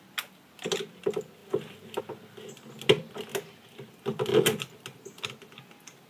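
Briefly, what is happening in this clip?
Plastic optical drive from a DVD player being handled and unscrewed with a screwdriver: irregular clicks, taps and rattles.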